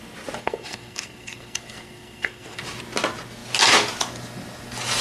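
Light scratches and clicks of a pen-style hobby knife scoring a photo along a plywood pattern. A loud, sharp handling noise comes a little past halfway, then a softer rustle of about half a second near the end as the paper pieces are handled.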